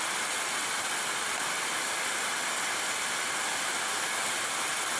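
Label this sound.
pressure washer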